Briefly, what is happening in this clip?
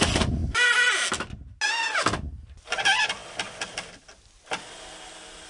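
Cordless drill driving self-tapping screws through a metal bracket into timber, in a series of short runs, the motor's pitch rising and falling as it speeds up and bogs down.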